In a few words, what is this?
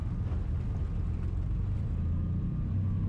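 aircraft engine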